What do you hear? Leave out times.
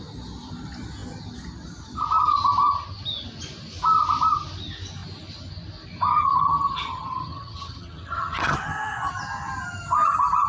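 Zebra dove (perkutut) cooing.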